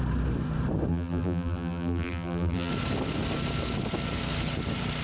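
Emergency-vehicle engines idling with a steady low hum at a wildfire scene. About two and a half seconds in, a loud steady hiss cuts in suddenly over the engine hum.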